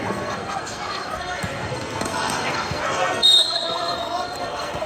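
Basketball game in an indoor gym: the ball bouncing on the court among players' and spectators' voices, with a single shrill whistle blast lasting about a second near the middle, typical of a referee stopping play.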